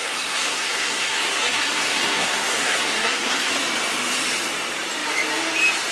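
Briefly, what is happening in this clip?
Intermodal container wagons of a freight train rolling past, a steady rolling noise with brief wheel squeals and the clicks of wheels over rail joints.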